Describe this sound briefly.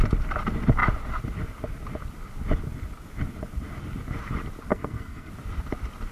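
Mountain bike rolling down a rough dirt forest trail: tyre noise with the bike rattling and knocking over bumps, and wind on the microphone.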